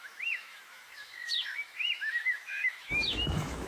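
Small birds singing: a string of short whistled chirps that rise and fall, with a couple of quick downward-sliding calls.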